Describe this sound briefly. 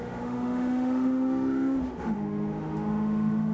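Honda Civic race car's four-cylinder engine heard from inside the cabin, running hard on track.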